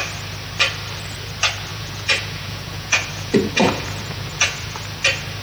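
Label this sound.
clock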